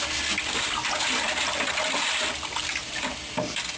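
Metal rod stirring wet lime putty in a galvanised steel bin: a run of wet sloshing with small scrapes and clicks of the rod on the bin. One stronger knock comes a little before the end.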